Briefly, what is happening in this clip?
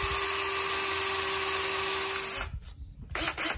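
DeWalt cordless drill/driver running in several trigger pulls while driving screws through steel flashing.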